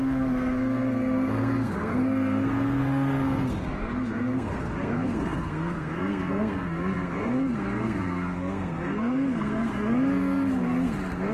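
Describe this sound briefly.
Ski-Doo Gen 5 Turbo R snowmobile's turbocharged two-stroke engine revving, its pitch rising and falling over and over as the throttle is worked through deep powder.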